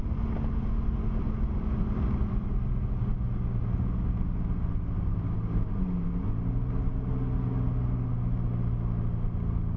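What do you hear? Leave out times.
Modded Nissan sedan engine heard from inside the cabin under hard acceleration.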